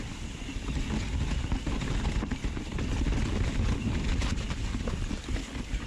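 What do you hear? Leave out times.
Trek Remedy mountain bike riding down a wet trail: a steady rush of tyre and rolling noise with frequent clattering knocks as the bike rattles over rocks and roots.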